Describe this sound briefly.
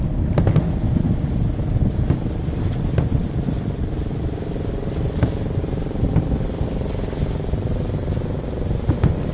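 Aerial fireworks shells bursting, a string of bangs at irregular intervals over a continuous low rumble.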